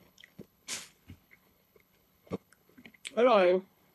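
A person chewing soft, moist dried persimmon (hoshigaki), with small wet mouth clicks and a short hiss about a second in. A single word is spoken near the end.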